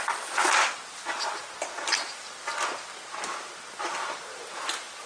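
Footsteps walking slowly across a carpeted floor: soft, irregular steps with a few sharper light taps among them.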